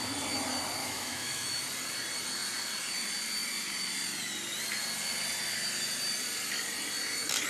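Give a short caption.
Toy remote-control helicopter's small electric motors and coaxial rotors running with a steady high whine that starts suddenly at the outset. A few sharp knocks sound over it.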